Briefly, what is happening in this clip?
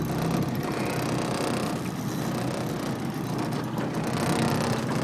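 Boat motor running steadily with an even hum.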